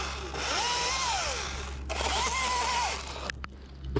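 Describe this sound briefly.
Small chainsaw cutting through pine branches in three short bursts, its pitch rising, holding and dropping each time.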